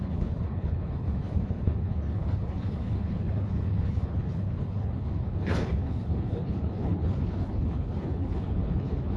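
1965 ASEA M28 tram running, heard from inside the passenger saloon: a steady low rumble of motors and wheels on the rails, with a few light clicks and one sharp knock about five and a half seconds in.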